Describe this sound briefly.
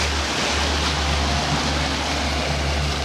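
Motorboat engine running under way at speed, over rushing water and wind buffeting the microphone.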